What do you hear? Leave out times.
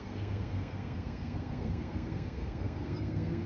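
Outdoor city ambience: a steady low rumble of distant traffic and wind on the microphone.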